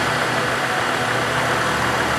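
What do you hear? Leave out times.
Milling machine running.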